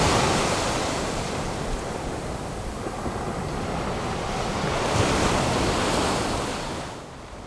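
Ocean surf rushing on a beach, a steady wash of noise that starts suddenly, swells again with a wave about four and a half seconds in, and fades out near the end.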